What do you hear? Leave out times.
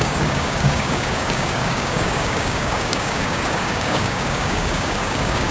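Steady, even hiss of falling rain, with a few faint ticks over it.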